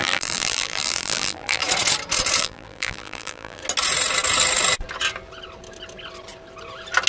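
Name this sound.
file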